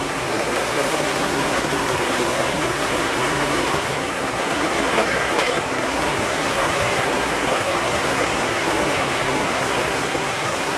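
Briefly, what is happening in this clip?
Steady, dense din of textile mill machinery running on the factory floor.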